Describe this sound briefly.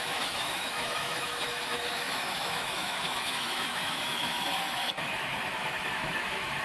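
Large vertical band saw ripping through an old pine beam: a steady, hissing cutting noise.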